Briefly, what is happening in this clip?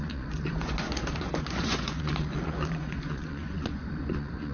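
Crinkling and crunching as a fried chicken fillet is handled and bitten into, with scattered crisp clicks, over a steady low hum.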